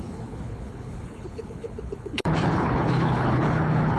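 Outdoor ambient noise with a steady low hum, of the kind distant traffic makes. It jumps abruptly to a louder, steadier hum about two and a half seconds in.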